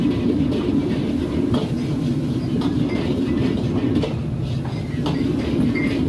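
Wok stir-frying: a metal ladle scraping and clanking against a wok about once a second over the steady roar of the wok burner and kitchen extraction.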